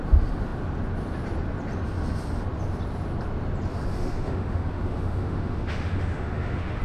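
Steady city background noise, the hum of distant traffic, with a couple of low thumps near the start.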